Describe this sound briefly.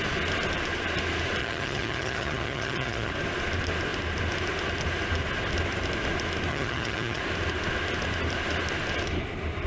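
Steady wind buffeting and tyre-on-asphalt road noise during a fast bicycle descent, heard on a bike-mounted camera's microphone.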